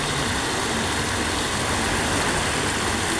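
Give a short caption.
Steady rush of water running down a stepped cascade fountain.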